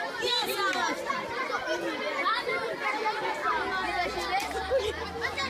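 A crowd of schoolchildren chattering and calling out all at once, many voices overlapping without a break.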